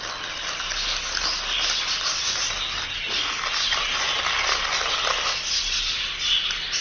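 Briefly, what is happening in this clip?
A flock of budgerigars chattering and chirping steadily, over the rasp of a hand-cranked rotary grater shredding boiled eggs, with an occasional sharp knock.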